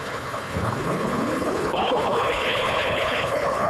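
Steady hiss of aircraft cockpit noise. About half a second in, a whine rises in pitch. From about one and a half seconds in comes a burst of radio static with garbled radio chatter, and a steady tone holds under it.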